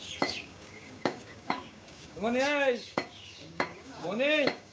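A butcher's knife chopping beef on a wooden log chopping block: about six sharp knocks of the blade striking through the meat into the wood, spread irregularly. Two drawn-out calls, each rising then falling in pitch, sound over it about halfway through and near the end, louder than the chopping.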